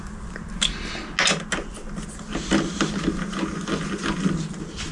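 Light metallic clicks and taps of a small hand tool and nut being worked on a motorcycle's brake linkage, sharpest about one and a half seconds in, over a faint steady hum.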